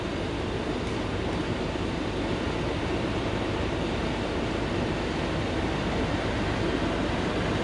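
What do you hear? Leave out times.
Diesel engine of a Thaco Forland FC950 4WD truck loaded with acacia wood, running steadily under load on a rough dirt track and growing gradually louder as it approaches.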